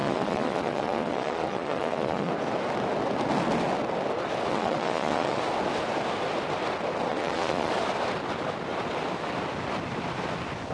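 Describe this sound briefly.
Storm-driven ocean surf breaking and churning along the shore, with strong wind buffeting the microphone: a loud, steady wash of noise that swells and eases slightly.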